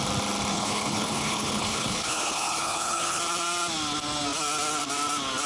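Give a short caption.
Small motorcycle engines running under way on the move, revving up and eased off again and again so the pitch rises and falls, over a steady rushing hiss.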